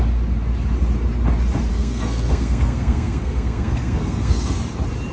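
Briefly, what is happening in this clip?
Tobu 8000-series electric train running past close by.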